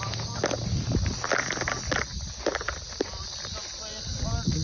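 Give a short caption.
Footsteps on grass, a run of irregular soft knocks, from someone walking while filming.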